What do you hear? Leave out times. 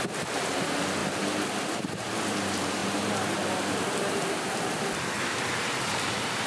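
Heavy downpour pelting wet asphalt: a dense, steady hiss of rain.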